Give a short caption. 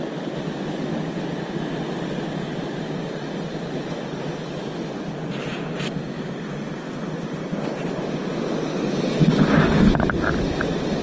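Surf breaking and washing over rocks, a steady rushing.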